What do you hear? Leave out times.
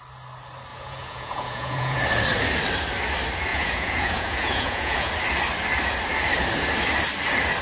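TGV inOui high-speed train passing through a station without stopping.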